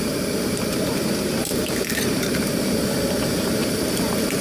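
A pot of ramyeon simmering on a portable butane gas stove: a steady low bubbling rush, with a few faint light clicks from eggs being cracked over the pot.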